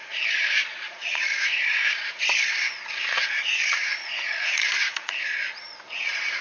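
New Zealand kākā calling: a run of harsh, grating squawks, about one or two a second, with a few short whistled notes in between.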